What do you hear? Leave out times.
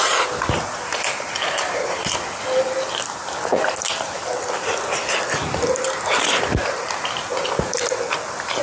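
Close-miked chewing of a person eating rice and curry by hand, with many irregular soft clicks and smacks.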